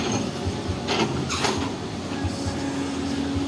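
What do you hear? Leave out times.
Excavator diesel engine running under load.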